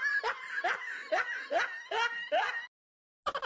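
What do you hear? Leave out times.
Loud laughter.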